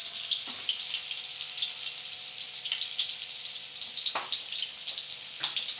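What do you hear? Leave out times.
Chopped shallots, garlic and red chilli frying in oil in a wok: a steady sizzle, with occasional light clicks and knocks.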